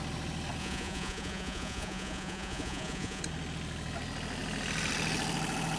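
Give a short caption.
Komatsu PC28UU-2 mini excavator's diesel engine idling steadily.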